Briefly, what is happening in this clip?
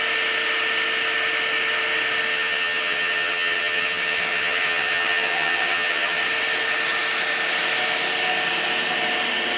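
Shop vacuum motor running steadily with a constant high whine, used as a blower to pull air through the wood gasifier while it is brought up to gas on a cold start.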